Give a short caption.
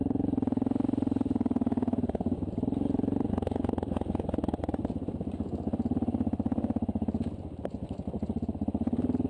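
2009 Honda CRF230L dual-sport motorcycle's single-cylinder four-stroke engine running under way.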